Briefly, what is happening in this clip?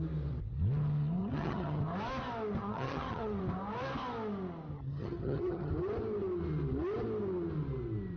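Supercar engines revving again and again in an underground car park, their pitch rising and falling.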